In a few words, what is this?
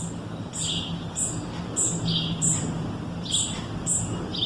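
sparrow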